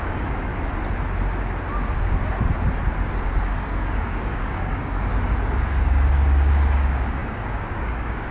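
Outdoor ambience: a steady low rumble that swells for about a second and a half around the middle, with a few faint, short bird chirps now and then.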